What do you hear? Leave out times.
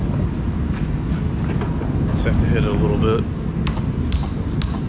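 Metal motor parts and hand tools being handled on a workbench.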